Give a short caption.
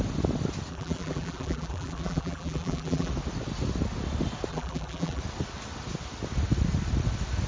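Wind buffeting the microphone.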